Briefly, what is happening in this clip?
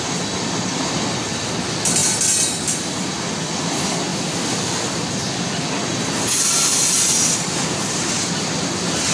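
Two freight trains rolling past on adjacent tracks, Norfolk Southern covered hopper grain cars on one side and CSX double-stack intermodal well cars on the other, giving a steady rumble of wheels on rail.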